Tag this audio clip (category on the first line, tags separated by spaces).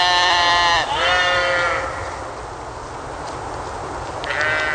Sound effects > Animals
field-recording skyline city park